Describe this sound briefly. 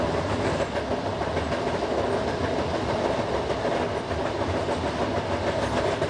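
Passenger train running at speed, heard from inside: a steady rumble of steel wheels on the rails, with the clatter of the wheels over the track.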